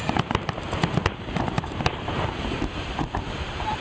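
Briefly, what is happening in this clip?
Aerial firework shells bursting in a dense, continuous barrage of bangs and crackles with no pause.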